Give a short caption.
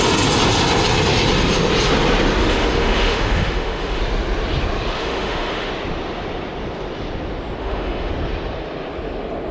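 Airliner's engines passing low along the runway.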